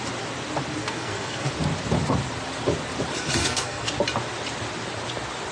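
Small clicks and taps of a meal eaten by hand: fingers picking at grilled fish and rice on a plate, with a brief clatter about three seconds in, over a steady faint hiss.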